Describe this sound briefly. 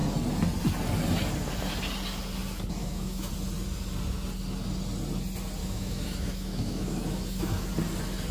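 Carpet extraction wand drawing water and air out of a carpet, a steady hissing suction. The sound breaks off and changes character at cuts between shots.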